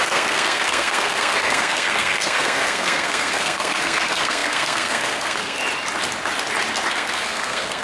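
An audience, mostly schoolchildren, applauding. The clapping starts suddenly, holds steady, eases a little near the end and then cuts off abruptly.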